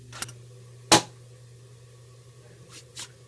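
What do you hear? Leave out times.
Gunshot bangs, sharp and short.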